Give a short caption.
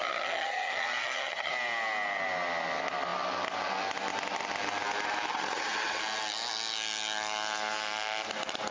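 A moped engine revving and passing close by several times.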